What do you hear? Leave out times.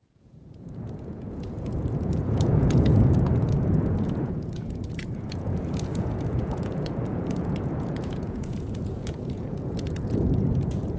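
Underwater recording of a living coral reef: a dense crackle of fish calls and clicks over a low wash of surface waves.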